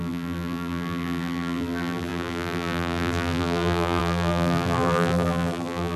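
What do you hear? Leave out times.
Outdoor background sounds: a rooster crowing.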